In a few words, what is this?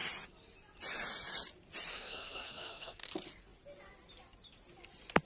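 spray paint can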